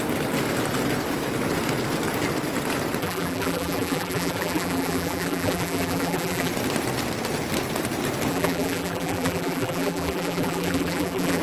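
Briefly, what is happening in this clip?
Steady rain falling on a garden's leaves and soil: an even hiss with a fine patter of drops.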